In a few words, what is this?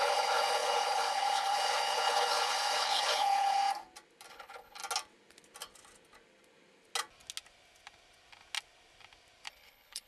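drill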